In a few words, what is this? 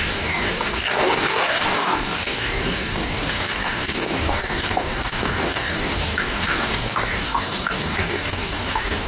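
fish in basket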